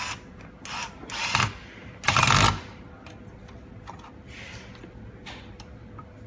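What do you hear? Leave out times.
Electric screwdriver driving screws into a metal light-fixture housing in short runs, about ten brief bursts spread out with pauses between them.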